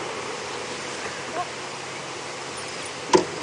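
Steady outdoor hiss of the bush ambience, with one short, sharp sound about three seconds in.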